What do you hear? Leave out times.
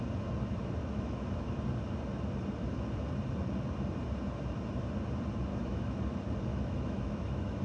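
Steady whoosh of a Skoda Fabia's cabin heater blower running, with the engine idling underneath. The owner blames a poor thermostat for the heating being weak.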